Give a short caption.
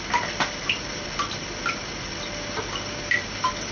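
Water dripping from a kitchen mixer tap into a stainless steel sink while a cat drinks at the spout.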